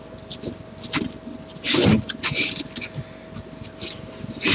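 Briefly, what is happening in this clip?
Burlap fabric rustling and scraping in short, irregular bursts as it is pulled tight and pressed around a lampshade.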